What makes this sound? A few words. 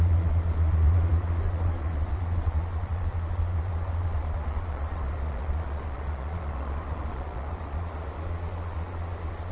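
insect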